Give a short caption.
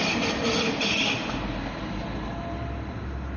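Rhaetian Railway passenger train moving off and rolling past with a steady rumble of wheels and cars.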